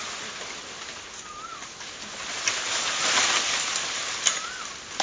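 Bamboo leaves and stems rustling as branches are pulled and shaken, swelling about two to four seconds in, with a few sharp cracks near the end.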